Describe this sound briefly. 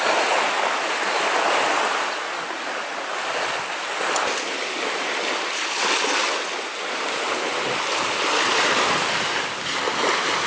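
Small waves washing onto a sandy shore.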